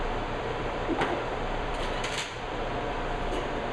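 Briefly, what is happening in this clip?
Steady fan-like hum of a commercial kitchen's ventilation.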